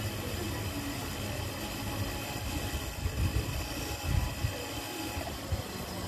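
Flex-shaft grinder handpiece running steadily while a needle file is held against the small silver earring post spinning in its chuck, truing the post's flattened base round. A few louder low rumbles come about halfway through.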